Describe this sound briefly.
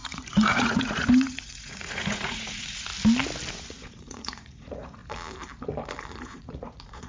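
Cola poured over ice into a glass, fizzing with clinks of ice.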